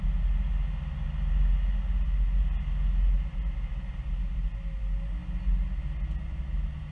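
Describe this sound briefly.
A car driving slowly, heard from inside the cabin: a steady low rumble of engine and tyres.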